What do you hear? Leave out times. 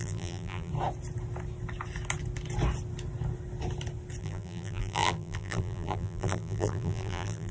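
Origami paper being folded and creased by hand: faint, irregular crinkles and small taps, over a low steady hum.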